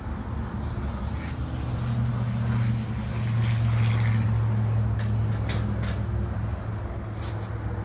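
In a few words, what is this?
hum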